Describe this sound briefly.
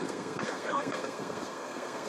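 Steady mechanical running noise of a PC strand pusher machine feeding steel prestressing strand through a duct.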